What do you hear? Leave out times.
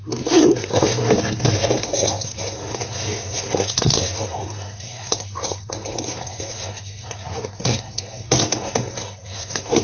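Plastic courier mailer bag being slit open with a snap-off utility knife and torn and peeled back by hand: irregular crinkling and tearing of thin plastic with small clicks and scrapes.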